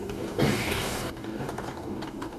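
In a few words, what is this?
plumbing tools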